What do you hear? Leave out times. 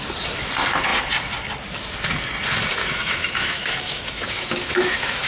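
Insects chirring steadily at a high pitch.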